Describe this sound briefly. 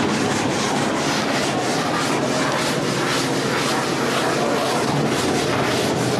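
Chalkboard duster rubbing chalk off a board in rhythmic back-and-forth strokes.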